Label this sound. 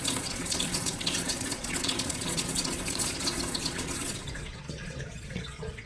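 rain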